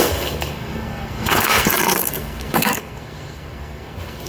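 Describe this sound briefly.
Hard plastic lipless crankbait being shaken in the hand, its rattle and treble hooks clicking in several short bursts.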